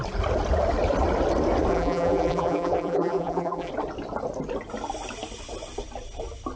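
Water noise, a dense churning splash-and-bubble sound, with a brighter hiss added for about two seconds near the end.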